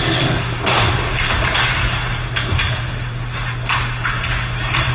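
Ice hockey play: short, sharp clacks of sticks, puck and skates on the ice, about nine of them, the loudest about a second in, over a steady low hum.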